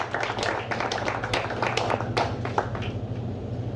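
A small audience clapping, the separate claps thinning out and fading over the last second.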